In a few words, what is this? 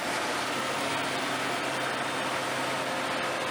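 excavator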